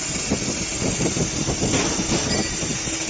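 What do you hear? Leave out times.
Wire loop making machine running, its rollers bending aluminium alloy wire into rings with a steady mechanical clatter and clanks.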